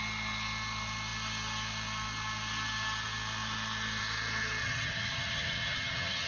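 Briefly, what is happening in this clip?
Vario Schweizer 300C scale model helicopter flying low, its drivetrain giving a steady high whine over the rotor noise.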